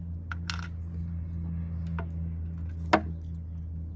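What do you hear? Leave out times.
Small plastic clicks from a snap-shut wire splice connector being worked by hand.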